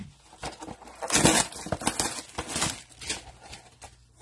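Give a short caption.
Handling of trading-card packaging: plastic top loaders and a cardboard blaster box clicking and rustling in gloved hands.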